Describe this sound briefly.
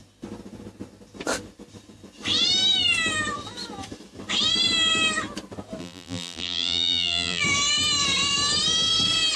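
Recorded cat meows played from a laptop's speakers.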